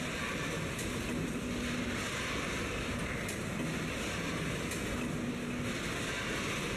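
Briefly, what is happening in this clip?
GPM BVM-1300 automatic charcoal-bag baling machine running.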